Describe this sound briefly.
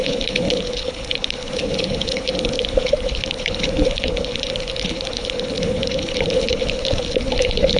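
Underwater sound picked up by a submerged camera: muffled water movement with a steady low hum and scattered sharp clicks.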